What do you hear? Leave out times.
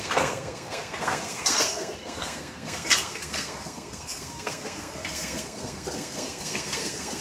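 Freight train of autorack cars rolling past.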